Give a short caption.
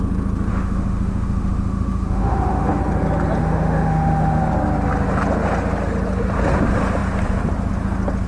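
Renault Duster's engine running steadily.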